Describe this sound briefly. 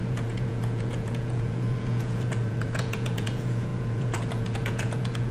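Typing on a computer keyboard.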